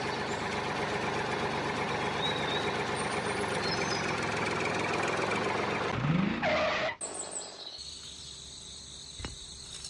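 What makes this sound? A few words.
engine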